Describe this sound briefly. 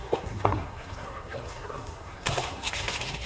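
Kitchen tap running steadily into a stainless steel sink.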